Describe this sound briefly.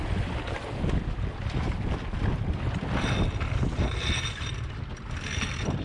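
Wind buffeting the microphone aboard an Impulse 26 sailboat under sail, a loud gusty rumble, with the rush of water along the hull beneath it.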